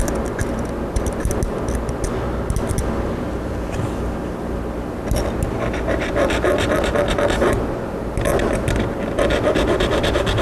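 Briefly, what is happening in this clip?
Small file scraping battery corrosion off a TV remote control's metal battery contact.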